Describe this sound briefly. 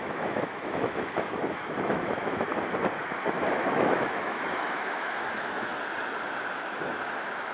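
Sea surf breaking and washing over the rocks at the foot of a cliff, swelling louder a few times, with wind buffeting the microphone.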